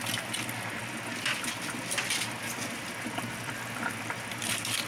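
Cabbage leaves being dropped by hand into a pot of stew, giving a few short, crisp rustles and crackles, loudest near the end, over a low steady hum.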